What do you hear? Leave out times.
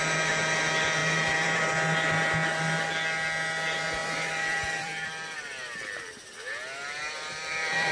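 A small motor buzzing steadily with many even overtones.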